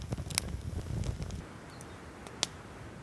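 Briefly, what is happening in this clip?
Small wood fire in a titanium Bushbox wood stove.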